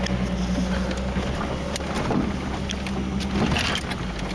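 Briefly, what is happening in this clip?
Jeep Cherokee's engine pulling steadily at low speed up a steep, rocky off-road hill, heard from inside the cab. Frequent light rattles and jangling, with a few sharper knocks as the truck goes over rocks.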